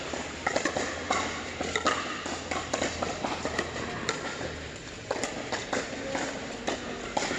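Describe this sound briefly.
Pickleball paddles hitting plastic balls: many sharp, hollow pops from several courts, ringing in a large indoor hall, over players' voices.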